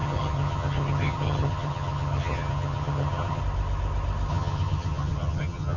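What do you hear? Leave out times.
Diesel engine of a large 4x4 expedition truck heard from inside the cab, running steadily.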